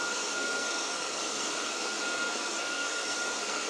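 Dell R740 rack server's cooling fans running steadily and loudly: an even rush of air with a steady high whine on top.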